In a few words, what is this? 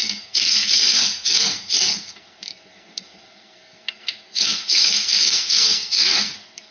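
impact wrench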